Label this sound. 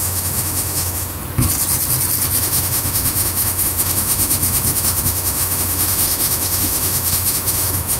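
stencil brush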